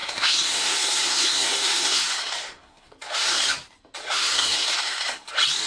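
The brushless electric motor and drivetrain of a Thunder Tiger Tomahawk ST stadium truck, converted from nitro, spinning the wheels in the air under throttle. It runs in four bursts with short gaps between them, and its pitch rises and falls as the throttle is worked.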